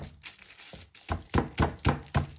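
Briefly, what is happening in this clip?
Metal-headed meat mallet pounding a chicken breast through a plastic food bag on a wooden chopping board to flatten it.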